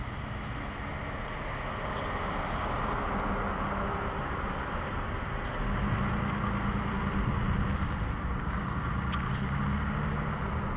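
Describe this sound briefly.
Road traffic passing: continuous tyre noise that swells and fades as vehicles go by.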